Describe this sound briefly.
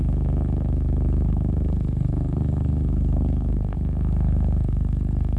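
A steady low hum with many overtones, the noise of an old film soundtrack.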